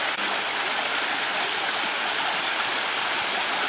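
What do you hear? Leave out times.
Steady rush of splashing water from a small waterfall pouring over rocks into a pond.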